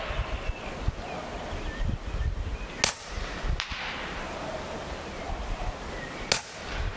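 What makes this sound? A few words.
air rifle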